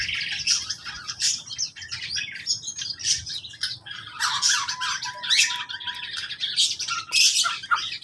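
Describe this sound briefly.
Mixed chorus of many caged songbirds and parrots in an aviary: overlapping chirps, whistles and harsh squawks.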